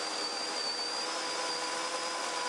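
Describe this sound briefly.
Oregon 40V cordless electric chainsaw running as it cuts into logs: a steady high-pitched electric motor whine whose pitch dips slightly at times.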